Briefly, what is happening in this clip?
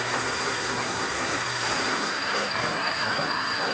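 Electric motor and propeller of a Phoenix 1600 RC glider running steadily under climb power: a thin high whine over heavy wind rush, heard from a camera mounted on the wing.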